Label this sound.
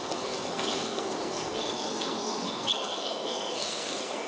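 birds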